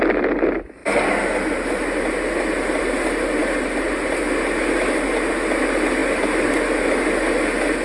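Blizzard wind rushing steadily over the microphone, with no engine note standing out. About half a second in it drops out briefly, then comes back smoother and more even. Near the end it turns gritty and buffeting again.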